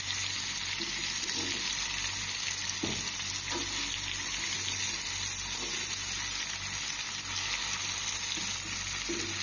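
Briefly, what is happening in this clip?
Masala-coated mullet pieces shallow-frying in oil over a low flame: a steady, faint sizzle.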